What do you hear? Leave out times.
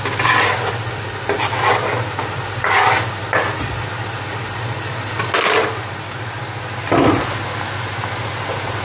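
Carrot and beet strips pushed off a wooden cutting board into a pot, with scattered scrapes and knocks of board and utensil against the pot.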